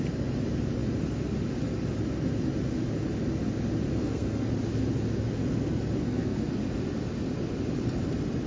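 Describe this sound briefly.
Steady road and engine noise from inside a moving car's cabin: an even low rumble of tyres and engine with no changes in speed.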